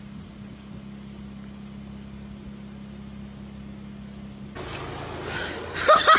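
Steady low hum of an idling vehicle engine. About four and a half seconds in it switches suddenly to a rushing noise, and near the end loud bursts of laughter break in.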